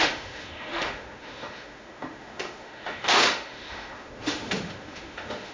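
Two brief scraping sounds about three seconds apart, with a few light knocks between them: handling noise at a top-loading washing machine.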